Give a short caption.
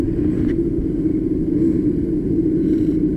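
Street go-kart's small engine running at a steady speed.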